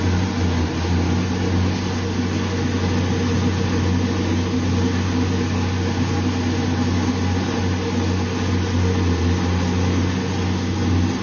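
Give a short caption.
Loud, steady low drone of a heavy engine running at a constant speed, with several steady tones above the hum. It slowly grows a little louder.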